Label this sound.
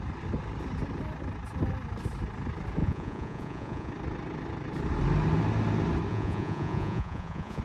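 truck engine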